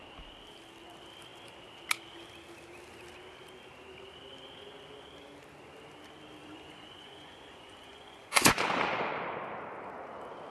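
A .54-calibre Kibler Woodsrunner flintlock rifle fires one shot near the end, its report rolling away over about two seconds. A single sharp click comes about one and a half seconds in.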